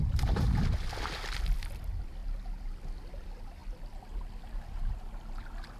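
A thrown magnet on a rope splashes into the river about half a second in, a short hissing splash lasting a second or so, over a low steady rumble.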